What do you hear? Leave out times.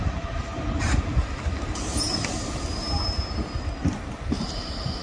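GB Railfreight Class 66 diesel-electric locomotive rolling slowly past at close range, its EMD two-stroke V12 engine running with a low rumble.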